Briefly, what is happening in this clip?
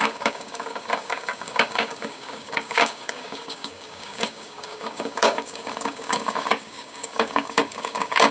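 Pizza dough being kneaded by hand in a stainless steel bowl: irregular soft patting and squishing of the dough, with sharp knocks against the steel bowl.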